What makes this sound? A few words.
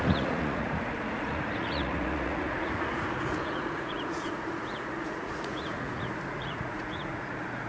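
outdoor ambience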